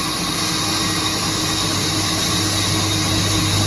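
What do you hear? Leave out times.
Sawmill machinery running with a steady mechanical hum.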